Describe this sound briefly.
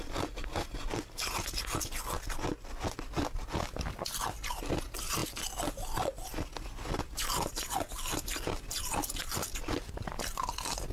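A block of pink frozen ice being bitten and chewed, with dense, crisp crunching and cracking that keeps on throughout as it breaks between the teeth.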